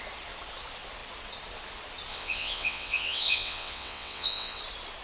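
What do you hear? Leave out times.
Rainforest ambience: birds calling with frequent short, high chirps and quick falling notes over a steady background hiss.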